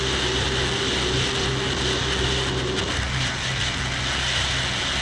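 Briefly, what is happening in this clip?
Dense, steady droning noise with a low hum and hiss, typical of a dark-ambient or noise soundtrack.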